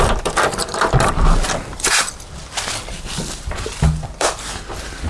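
Footsteps and small scuffing knocks of a person walking through a doorway, irregular in rhythm, with one sharp click late on.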